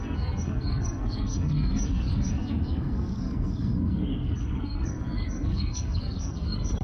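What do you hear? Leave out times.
Songbirds singing.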